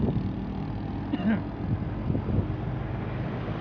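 Car engine running and road noise while driving, heard from inside the cabin, steady throughout, with one brief higher-pitched sound about a second in.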